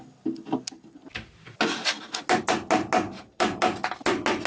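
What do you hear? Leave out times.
Hammer tapping a freshly glued plywood strip into place against a plywood cabinet wall.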